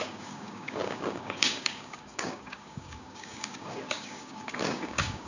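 Pages of a paperback children's encyclopedia being flipped by hand: paper rustling with a series of short, sharp page flaps and swishes.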